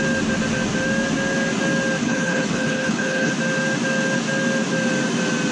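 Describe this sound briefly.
Sailplane variometer beeping quickly at a steady pitch over the rush of air past the cockpit canopy, the audio sign that the glider is climbing in a thermal.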